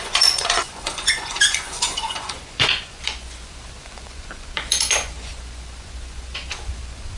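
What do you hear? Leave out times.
Metallic clinks and clicks of a socket and speed-handle wrench working the bolts on a Farmall Super M disc-brake housing.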